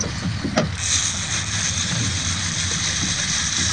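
Outboard motor running steadily underneath, with a couple of knocks in the first second. About a second in, a high steady whine starts and carries on: the drag of a Daiwa Saltist 4500 fishing reel giving line to a hooked fish.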